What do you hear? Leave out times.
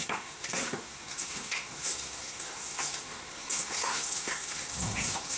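Pressure washer mostly off: scattered drips, taps and clicks of water falling on hard ground.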